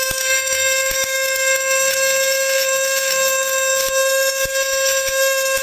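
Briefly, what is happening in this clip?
Small electric blade spice grinder with a stainless steel cup running steadily on whole cloves, hard bits ticking against the cup as they are ground.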